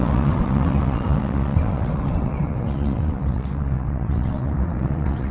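A steady low outdoor rumble, with a few faint, short, high bird chirps scattered through it.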